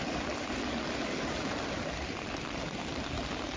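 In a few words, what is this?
water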